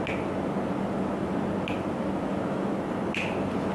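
Three sharp pops of finger knuckles cracking as a massage therapist pulls the client's fingers one at a time, spaced a second or more apart, the last the loudest. Under them is a steady low room hum.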